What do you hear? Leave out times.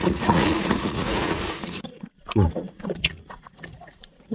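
A cast net and rope being handled in a small boat.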